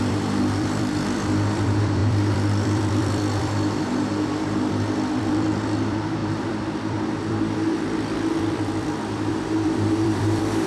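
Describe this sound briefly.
Small engine of a derny pacing motorbike running at a steady pace on a velodrome, its drone holding an even pitch and level throughout.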